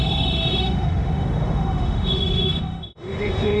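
Police car siren sounding repeated falling sweeps, about two a second, fading away over the first two seconds. Underneath is the steady rumble of road traffic, and a vehicle horn sounds briefly twice.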